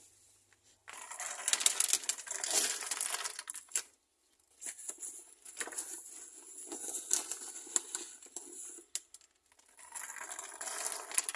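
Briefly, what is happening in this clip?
Fine grit shaken out of a small packet and scattered over a model mountain and road.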